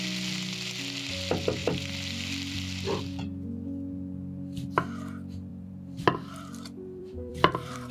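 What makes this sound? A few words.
frying food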